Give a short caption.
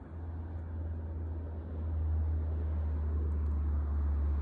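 Road traffic.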